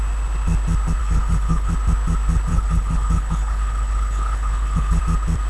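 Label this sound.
electric train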